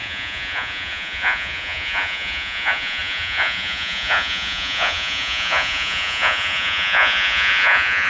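Sound decoder of the 240-2213 model steam locomotive playing slow, even exhaust chuffs, about three every two seconds, over a steady steam hiss. The chuffs and hiss grow louder and are loudest near the end as the locomotive passes close.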